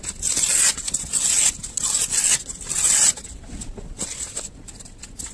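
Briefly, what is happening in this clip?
Coloured paper being torn by hand into strips.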